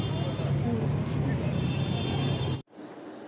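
Busy street ambience of road traffic and crowd voices. It cuts off abruptly about two and a half seconds in and gives way to a quieter, steady background hum.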